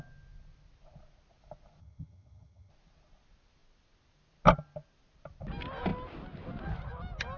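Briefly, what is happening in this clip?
Two shots from a semi-automatic shotgun.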